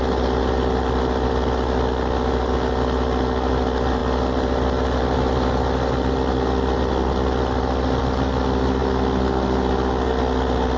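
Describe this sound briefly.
ScoutZero electric paramotor's motor and propeller running steadily in flight, an even drone of several steady tones over a low rumble.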